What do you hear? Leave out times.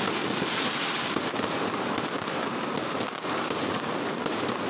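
Fireworks going off in a continuous barrage: a dense, unbroken crackling and popping with no pauses.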